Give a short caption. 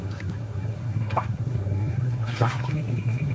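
Underwater water sound with bubbles.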